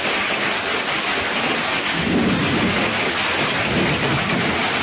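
Heavy rain pouring in a windy storm: a loud, steady rush, with a deeper rumble swelling about two seconds in.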